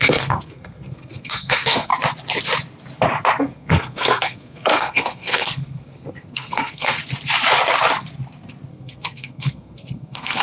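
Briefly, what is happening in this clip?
Cardboard hockey-card hobby box being torn open by hand and its wrapped card packs pulled out: irregular bursts of tearing, crinkling and rustling of cardboard and pack wrappers.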